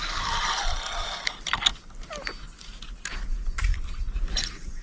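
A spinning fishing reel whirring for about two seconds, falling in pitch, then a few sharp reel clicks, with wind rumbling on the microphone near the end.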